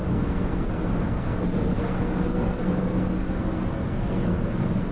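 A Seat Arosa's swapped-in 1.8T turbocharged four-cylinder engine with a GT28 turbo, heard from inside the cabin while driving at motorway speed. Its steady drone mixes with road and wind noise, and one tone rises slightly in pitch from about two seconds in.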